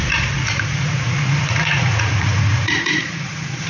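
A spoon knocking and scraping against a small glass bowl to shake ginger-garlic paste into a clay pot: about five sharp clicks, two of them close together near the end, over a steady low hum.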